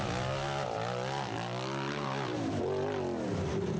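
Tube-chassis UTV buggy engine revving hard on a hill climb, its pitch rising and falling several times as the throttle is worked on and off.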